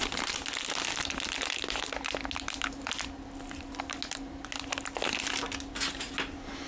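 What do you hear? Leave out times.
Clear plastic bags around plastic model-kit sprues being handled, giving irregular crinkling and crackling.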